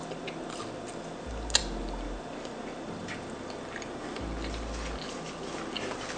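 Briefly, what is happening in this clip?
Chewing and biting into sauced fried chicken nuggets.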